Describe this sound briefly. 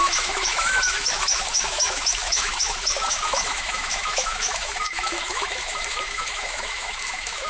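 Steady rushing water, with birds chirping over it in short repeated calls and a rapid high-pitched pulsing trill.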